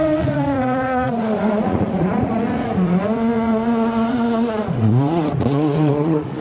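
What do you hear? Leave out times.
Super GT GT500 race cars' V8 engines revving, the engine note rising and falling over and over, at times with two engines heard at once.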